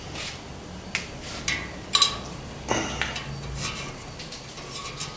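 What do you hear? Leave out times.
Irregular light metallic clinks and taps as small steel parts are lowered into a steel pot of molten bluing salt, knocking against the pot. Under them runs the low, steady hum of the propane burner heating the pot.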